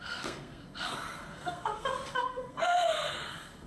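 Young women's voices: breathy gasps and short vocal exclamations, building to a loud, drawn-out vocal cry at about three seconds.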